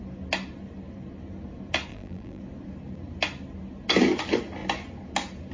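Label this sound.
metronome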